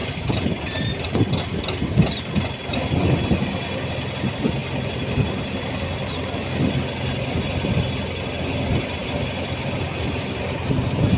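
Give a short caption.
Fishing boat's engine running steadily.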